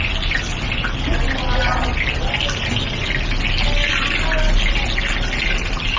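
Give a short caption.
Scallion pancakes shallow-frying in a large pan of hot oil.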